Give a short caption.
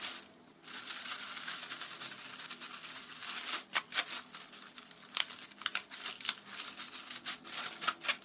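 Thin plastic bag being handled: quiet, irregular crinkling and rustling with sharp crackles as the film is folded, gathered and pulled tight.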